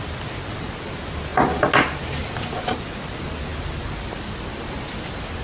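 Cuticle nippers clicking as they are worked on the wallet and put down on a cutting mat: a few sharp clicks about one to one and a half seconds in, then lighter ticks. A few faint high ticks near the end as the wallet's parts are handled.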